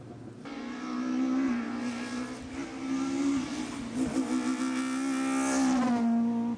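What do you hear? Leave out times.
Rally cars at full throttle passing one after another, engines revving high and dropping back between gear changes, with sudden cuts from one pass to the next.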